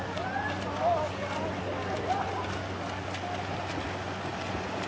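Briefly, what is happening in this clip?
Poolside ambience at a swim race: a steady wash of water and crowd noise over a low hum.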